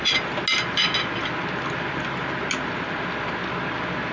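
Tableware clinking during a meal: three quick light clinks in the first second and one more a little before the middle, each with a short ring, over a steady low hiss.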